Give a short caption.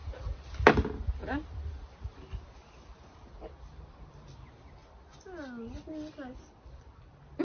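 Cordless drill boring holes through a wooden board.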